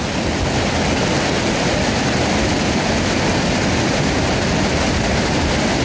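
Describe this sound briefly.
Fast, shallow mountain river rushing over boulders and small rapids.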